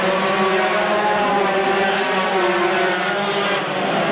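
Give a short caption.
Several Yamaha RX-King two-stroke race motorcycles running hard together, their engines overlapping and rising and falling in pitch as the riders roll the throttle on and off.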